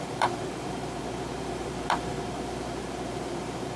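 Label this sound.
computer click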